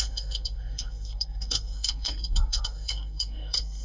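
Hand brayer rolled back and forth through black acrylic paint on a gel printing plate, the tacky paint giving an irregular crackle of sharp high ticks, several a second.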